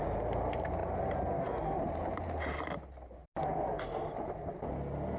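Engines of UAZ off-road vehicles running steadily as they crawl through the forest, with scattered knocks and clicks. The sound dips and cuts out for a moment about three seconds in, then picks up again.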